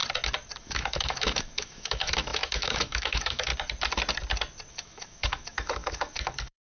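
Fast computer-keyboard typing: a dense run of key clicks that thins briefly about four and a half seconds in and stops abruptly near the end.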